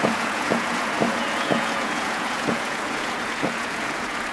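Stadium crowd applause dying away, with single drum beats about twice a second that then thin out to two more, a second apart.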